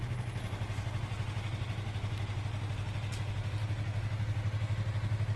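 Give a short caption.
Yamaha YZF-R3's 321 cc parallel-twin engine idling steadily through its exhaust, with no revving. Its level swells and fades gently a couple of times.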